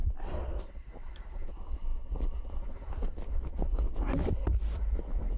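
Bicycle rattling and clattering over a rough forest track, irregular knocks over a steady low rumble of wind on the microphone.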